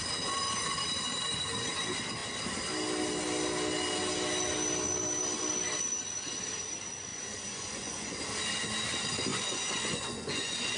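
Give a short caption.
Amtrak passenger train of Amfleet cars behind an ACS-64 electric locomotive rolling past close by: a steady rumble with high-pitched wheel squeal throughout.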